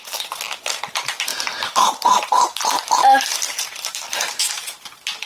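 Small plastic clicks and taps from handling a Mini Brands capsule and its miniature toy burger. About one and a half seconds in comes a quick run of about five short mock munching noises from a person.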